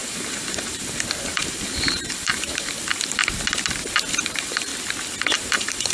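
Sparse, irregular small clicks and scuffs of shoes and a pushed mountain bike on a gravelly dirt track, over a faint low rumble.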